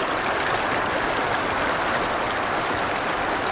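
Shallow mountain stream rushing over rocks in a riffle, a steady, even rush of water.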